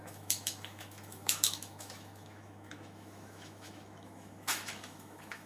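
LG Direct Drive washing machine running at the start of a Cottons 60 wash: a steady low hum, with a few sharp clicks and knocks about a half, one and a half, four and a half and five and a half seconds in.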